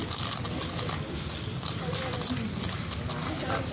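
Rapid, irregular clicking of a Galaxy Megaminx V2 M being turned fast during a speedsolve, over a murmur of voices in the hall.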